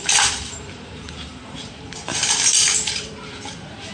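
Short clinks and scrapes of small utensils and water apples against a little tin pail and the tile floor, a few scattered bursts with the loudest about two and a half seconds in.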